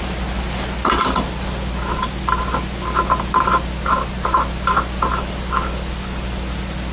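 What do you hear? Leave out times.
Brass piston assemblies being screwed by hand into an aluminium refrigerant gauge manifold body, making runs of light metallic ticks. Three sharper clicks fall among them.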